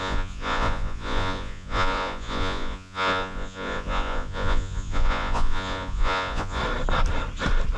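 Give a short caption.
A runner's heavy, hard breathing, panting in and out over and over, with the thud of footfalls on a rocky trail.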